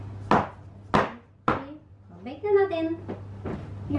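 A filled metal cake tin knocked down on the tabletop three times, sharp knocks a little over half a second apart.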